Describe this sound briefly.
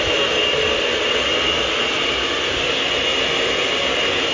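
Handheld electric hair dryer running steadily, a constant rush of air with a thin, steady high whine over it.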